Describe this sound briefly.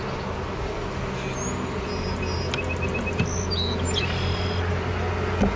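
Honeybee colony buzzing as a steady, even hum over an open hive.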